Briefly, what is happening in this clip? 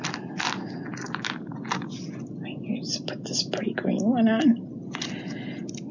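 Fingers handling jewellery wire and small butterfly beads close to the microphone: irregular small clicks, ticks and rustles as beads are threaded and the wire is twisted, over a steady low hum.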